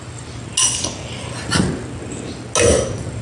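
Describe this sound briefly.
Sharp metallic snips and clicks from cutting pliers trimming and bending a steel cotter pin in a propeller nut.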